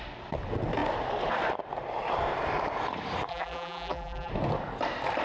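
Skateboard wheels rolling over the ramps of an indoor park, with several sharp clacks as the board pops and lands.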